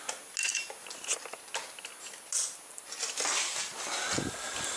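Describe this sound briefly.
Light clicks and knocks of a small homemade plastic toy car being picked up, turned around and set down by hand: polystyrene-plate wheels and plastic parts knocking.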